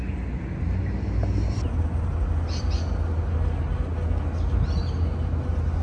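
Steady low outdoor rumble, with a few short, high bird chirps over it: a quick pair about two and a half seconds in and a falling call about four and a half seconds in.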